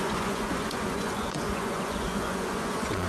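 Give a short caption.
Honey bees buzzing over an open hive: a faint, steady hum of many bees, with a few short clicks.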